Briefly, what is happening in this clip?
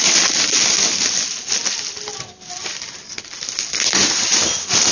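Plastic bubble wrap crinkling and rustling as a wrapped box is handled and unwrapped by hand, with many small sharp crackles.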